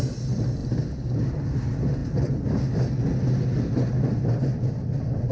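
Small roller coaster car rolling along its steel track, a steady loud rumble with rattling, heard from on board in the front seat.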